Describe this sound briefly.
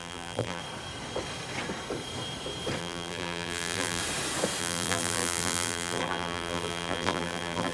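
Steam-hauled passenger train behind Strasburg Rail Road 2-6-0 Mogul No. 89 rolling past close by, its wheels clicking over rail joints.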